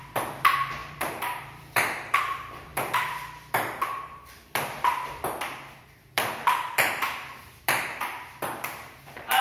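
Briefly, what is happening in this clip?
A long table tennis rally.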